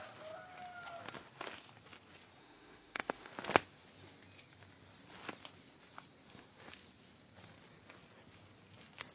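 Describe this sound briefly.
Irregular scrapes and knocks of a makeshift wooden stick digging into and loosening soil, scattered unevenly.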